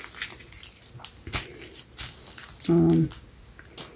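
Small plastic zip-lock bags of diamond painting drills crinkling and rustling in short scattered bursts as they are picked up and set down on the canvas. A brief voiced hum, about three seconds in, is the loudest sound.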